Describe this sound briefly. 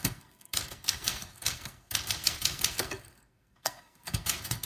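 1939 Underwood Master manual typewriter being typed on: runs of sharp keystroke clacks as the type bars strike the platen.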